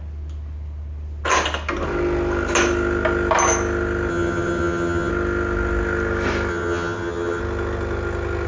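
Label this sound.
espresso machine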